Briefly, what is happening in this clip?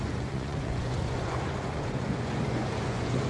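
Steady wind and sea noise with an even low hum underneath.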